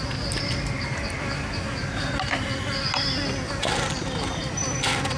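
Insects chirring steadily in a rapid high pulse, with a few sharp clicks of a spoon against crab shells as stuffing is spooned onto the crabs; the two loudest clicks fall about two and a half and three seconds in.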